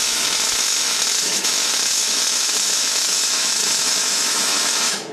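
Jefferson Auto MIG 185 welder's arc sizzling steadily as a bead is run on a steel box-section seat-support cross member. The arc stops about four and a half seconds in.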